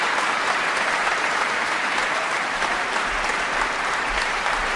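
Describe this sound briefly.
Live concert-hall audience applauding, a steady unbroken sound of many hands clapping.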